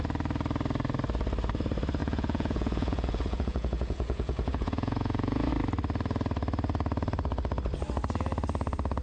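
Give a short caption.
Off-road vehicle engine running under way, its pitch shifting with the throttle.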